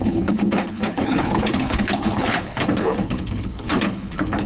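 A Bernese Mountain Dog's claws and paws scrabbling on wooden deck boards as it plays, making rapid, irregular clicks and knocks.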